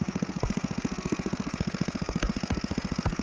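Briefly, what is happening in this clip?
Vintage 1941 Briggs & Stratton Model A single-cylinder engine running steadily with rapid, even firing strokes.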